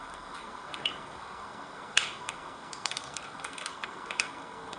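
Small side cutters snipping the protruding component leads on a circuit board: a scatter of short, sharp clicks, the loudest about two seconds in and a quick cluster a second later.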